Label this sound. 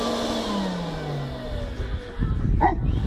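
leaf blower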